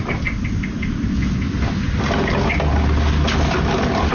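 Light clicks, taps and scraping from hands working the jack plate's metal hardware. The sounds grow busier after about two seconds.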